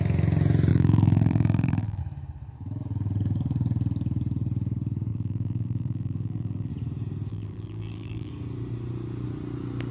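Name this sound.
vehicle engine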